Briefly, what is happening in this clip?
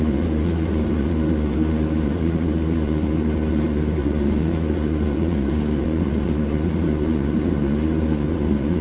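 Steady cabin drone of a Boeing 737 airliner in flight: a low engine and airflow rumble with a few faint steady hums above it.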